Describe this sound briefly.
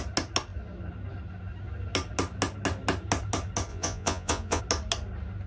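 A small hammer tapping a hand-held steel chisel along the engraved outlines of a brass plate.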